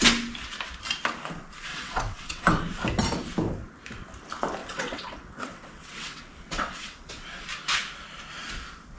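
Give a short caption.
Irregular clinks, knocks and rattles of metal parts and hand tools being handled on a partly stripped dirt bike engine and frame.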